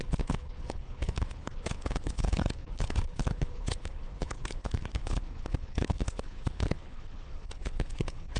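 Heavy rain drumming on a vehicle's windscreen and roof, heard from inside the cab as a loud, dense crackle of drops, with a faint steady tone underneath.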